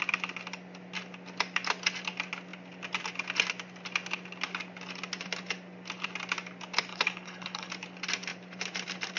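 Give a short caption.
Continuous typing on a compact backlit mechanical keyboard.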